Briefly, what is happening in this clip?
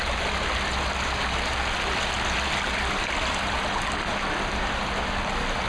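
Rainwater runoff flowing in a shallow sheet down a tarmac lane, a steady rushing and trickling of water.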